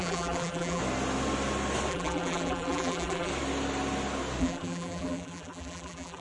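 Mitsubishi Grendia 3-ton forklift's engine running at a steady pitch, fading from about four and a half seconds in as the truck moves off, then cutting off just before the end.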